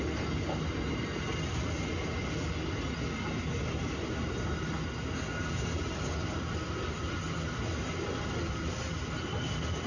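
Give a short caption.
Freight train of steel-carrying flat wagons rolling past on a curve, with a steady low rumble of wheels on rail.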